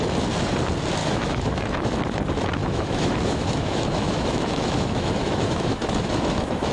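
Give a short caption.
Wind buffeting the microphone: a steady, dense rushing noise, heaviest in the low range.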